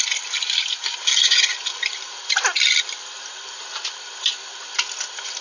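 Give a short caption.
Kitchen tap running into a stainless steel sink while the plastic parts of a Drinkwell cat water fountain are scrubbed with a brush, rinsed and handled, with frequent clicks, knocks and brushing sounds.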